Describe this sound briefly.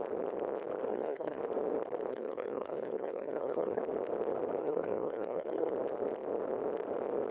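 Steady, muffled rushing of a bicycle rolling along an asphalt street, picked up by a camera mounted on the bike: tyre and wind noise with a fine, light rattle running through it.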